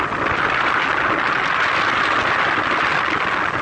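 Strong wind rushing steadily over the microphone, a loud even hiss.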